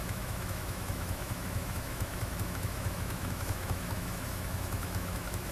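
Low steady electrical hum under faint background hiss, with a few very faint clicks.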